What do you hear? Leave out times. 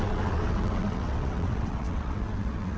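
A motor vehicle running, with a steady low engine hum under road noise.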